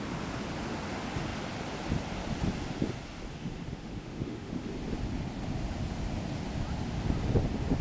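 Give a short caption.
Heavy shore-break surf crashing and white water washing in, with wind buffeting the microphone.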